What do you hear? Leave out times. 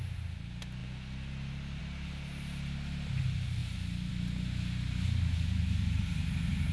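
A motor vehicle's engine running at low revs, its low hum shifting in pitch and growing louder as it comes closer.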